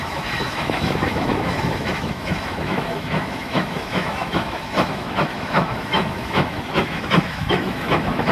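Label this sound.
steam train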